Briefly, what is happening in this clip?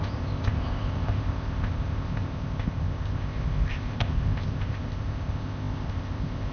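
Wind rumble and rolling road noise from riding a bicycle, picked up by the camera's microphone.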